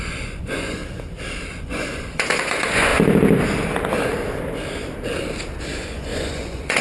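Three short bursts of rapid automatic machine-gun fire, the first about two and a half seconds in and two close together near the end.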